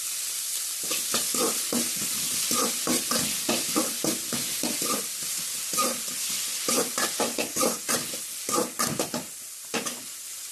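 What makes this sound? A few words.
frying food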